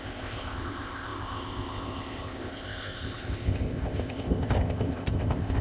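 Mahindra Bolero pickup truck on the move, heard from inside the cab: a steady low engine and road rumble.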